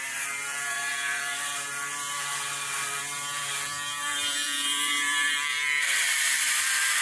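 Braun Series 3 electric foil shaver running against the scalp, shaving off the last stubble of a clipped head. It makes a steady buzz that turns louder and harsher about five and a half seconds in.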